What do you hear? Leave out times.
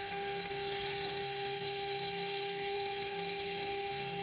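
High-speed CNC spindle running steadily.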